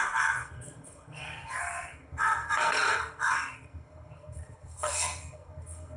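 Steel kitchen utensils clattering and scraping against an aluminium cooking pot in irregular short bursts, the loudest about two and a half seconds in.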